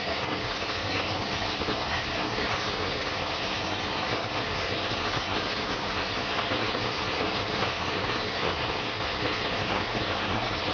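Small waterfall pouring into a rock pool: a steady, unbroken rush of falling and splashing water.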